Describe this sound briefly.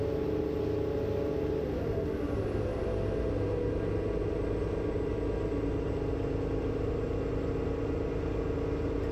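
Cat 390F excavator's diesel engine and hydraulic pumps running hard under load, with a steady whine.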